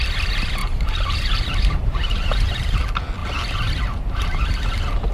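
Spinning reel cranked hard to bring in a hooked fish: a whirring that goes in runs of about a second with short breaks between them, over a low rumble of wind.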